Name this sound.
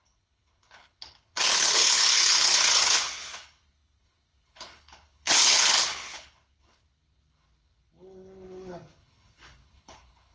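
impact wrench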